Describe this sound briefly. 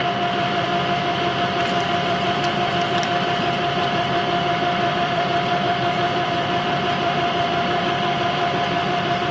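Metal lathe running at about 350 rpm, turning a metal part with a carbide insert tool: a steady machine hum with one clear high tone held throughout.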